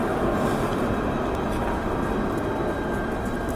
Rue de Siam, Brest, France - Brest tramway passing
Modern tramway, passing, pedestrians
Passage d’un tramway moderne, piétons